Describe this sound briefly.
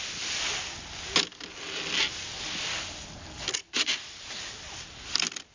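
Plastic leaf rake dragging through dry fallen leaves on a concrete sidewalk: the leaves rustle and crunch in repeated strokes, with a few sharp clicks now and then.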